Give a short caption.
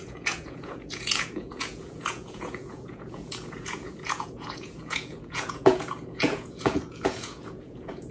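A person eating noodles with the mouth close to the microphone: slurping, chewing and lip smacks come as many short, irregular sounds throughout.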